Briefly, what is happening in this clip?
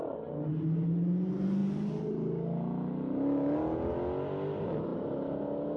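Ford Mustang engine revving, its pitch rising and falling with quick blips of the throttle.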